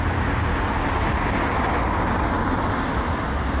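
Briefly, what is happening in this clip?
Outdoor vehicle and road traffic noise as a Bombardier Flexity 2 tram approaches, with low wind rumble on the microphone.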